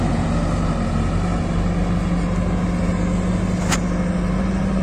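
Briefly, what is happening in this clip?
Bull backhoe loader's diesel engine running as the machine drives and works.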